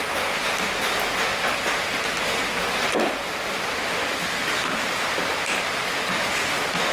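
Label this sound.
screwdriver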